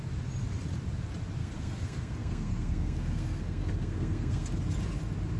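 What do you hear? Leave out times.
Cabin sound of a Plaxton Beaver 2 minibus on the move: its diesel engine and road noise.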